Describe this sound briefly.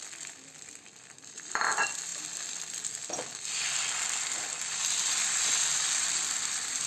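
Pitha batter sizzling on a hot flat griddle (tawa) as it is poured and spread with a steel ladle.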